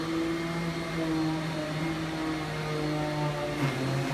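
Hyla water-filter canister vacuum cleaner running steadily with its nozzle drawn over a foam mattress, a loud hum whose pitch drops briefly near the end.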